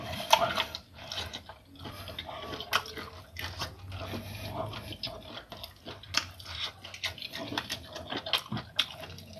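A person chewing and biting into a large piece of roasted meat close to the microphone, with irregular wet mouth clicks and crackles throughout.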